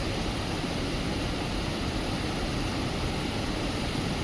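Water rushing through the opened gates of a full dam, a steady unbroken rush.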